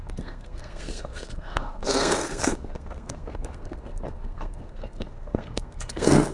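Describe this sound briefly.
Eating thick rice noodles from hot spicy broth with chopsticks.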